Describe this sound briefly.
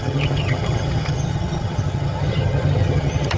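Birds chirping and calling, short chirps and gliding notes, over a steady low rumble.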